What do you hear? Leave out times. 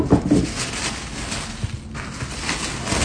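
Hand-handling sounds of a gift-box unboxing: ribbon and cardboard box handled with soft taps and scrapes.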